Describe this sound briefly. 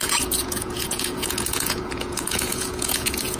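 Foil wrapper of a Topps trading-card pack crinkling and tearing as it is peeled open by hand: a run of small, irregular crackles.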